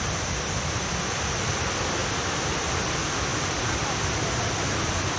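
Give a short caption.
Steady rushing of water from small waterfall cascades and pools, an even, unbroken noise with a constant high hiss over it.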